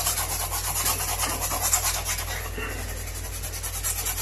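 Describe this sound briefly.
2B graphite pencil scratching on sketchbook paper in quick back-and-forth strokes, laying down an even layer of shading.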